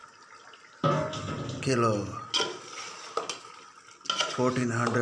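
A metal spoon stirring chicken pieces into masala in a metal cooking pot, scraping and knocking against the pot with a couple of sharper clatters midway.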